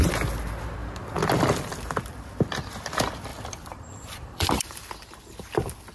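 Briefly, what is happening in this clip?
Scattered sharp knocks and taps of stone-walling work.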